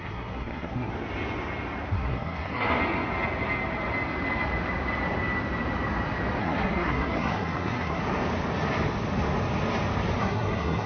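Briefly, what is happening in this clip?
Airbus A320's IAE V2500 turbofan engines at takeoff power as the jet lifts off and climbs out.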